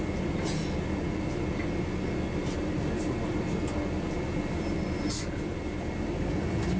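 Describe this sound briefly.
Interior of a moving city bus: steady low engine and road rumble with a thin, even whine above it, and a few sharp clicks and rattles.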